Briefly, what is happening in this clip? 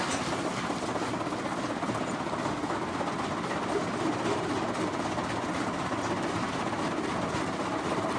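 Komatsu BR380JG-1 mobile crusher running under load, rock rattling and grinding through its vibrating grizzly feeder and crusher in a steady, loud clatter. Rocks tip from a loader bucket into the steel hopper.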